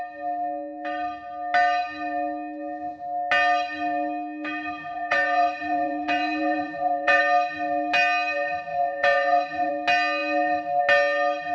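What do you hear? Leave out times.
A single bronze church bell, one of the smaller bells of a three-bell De Poli ring cast in 2012, swinging electrically in the Friulian 'slancio' style.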